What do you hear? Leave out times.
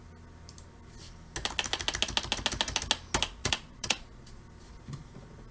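Computer keyboard typing and mouse clicks: scattered single clicks.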